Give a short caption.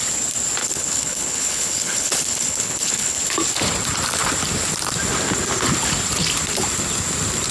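Small wood campfire crackling with scattered sharp pops over a steady high-pitched whine.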